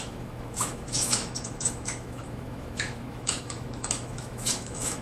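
Close-miked wet mouth sounds of someone eating snow crab meat: chewing and lip smacks as a string of short, irregular clicks.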